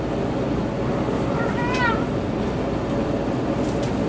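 A kitten gives one short, high-pitched mew about two seconds in.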